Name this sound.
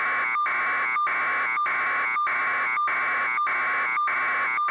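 buzz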